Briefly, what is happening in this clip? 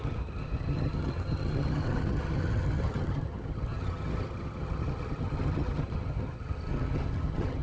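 Heavy wind noise buffeting a helmet-mounted microphone during a motorcycle ride, with the Honda motorcycle's engine running beneath it.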